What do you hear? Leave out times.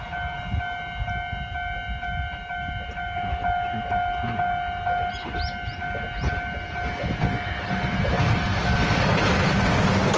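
Nagano Electric Railway 2100-series 'Snow Monkey' limited express electric train passing at speed close by, wheels clicking over the rail joints.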